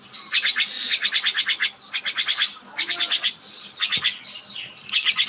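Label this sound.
myna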